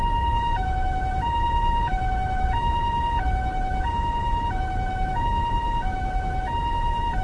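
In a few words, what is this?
ambulance siren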